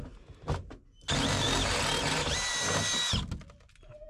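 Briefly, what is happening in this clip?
Power drill with a step bit (unibit) cutting through sheet metal, run in three bursts with a steady high whine.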